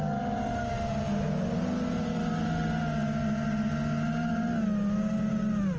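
FPV drone's brushless motors and propellers whining at several close pitches, holding level and then dropping sharply in pitch as the motors slow near the end.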